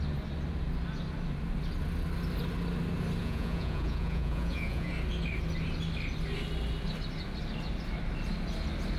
四湖參天宮, Sihu Township, Yunlin County - Square in front of the temple
Square in front of the temple, traffic Sound, Bird sound